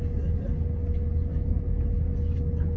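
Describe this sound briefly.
Inside a diesel multiple-unit train running along the line: a steady low rumble with a constant droning tone, and now and then short clicks and knocks from the wheels on the track.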